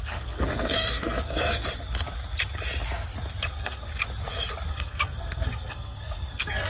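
Steady chorus of crickets, over eating noises: chopsticks clicking sharply against a coconut-shell bowl four times, with slurping and mouth sounds about half a second in.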